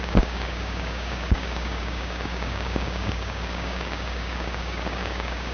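Steady hiss and low hum of an old film soundtrack, with two short clicks in the first second and a half.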